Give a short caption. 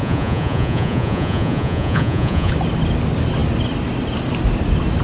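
Steady flow of a shallow river, a continuous low rush of water, with a high-pitched insect drone held unbroken over it.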